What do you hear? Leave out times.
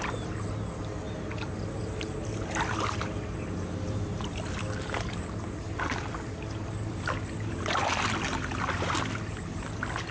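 Hands and legs splashing and sloshing in shallow muddy floodwater.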